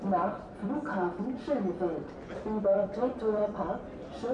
Berlin Ostkreuz - station ambience, steps on stairs
Berlin Ostkreuz, traffic cross, steps on stairs, station ambience
Berlin, Deutschland, 25 July